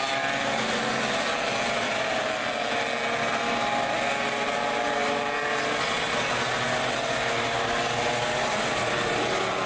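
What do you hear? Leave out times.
A pack of classic racing motorcycles accelerating through a corner, many engines revving together with their pitches rising and falling.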